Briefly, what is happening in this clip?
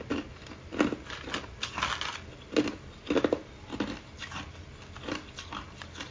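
Clear ice cubes being bitten and chewed: a long run of irregular, sharp crunches and cracks as the ice breaks between the teeth.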